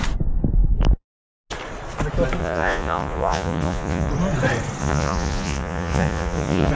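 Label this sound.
footsteps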